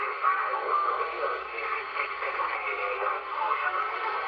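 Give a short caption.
Single-sideband voice traffic on a Uniden Bearcat 980SSB CB radio tuned to channel 38 LSB (27.385 MHz): distant stations talking without pause over band noise, thin and narrow-sounding through the radio's speaker, with the words hard to make out.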